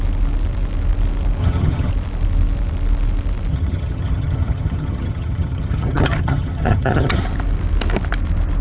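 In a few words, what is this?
camera handling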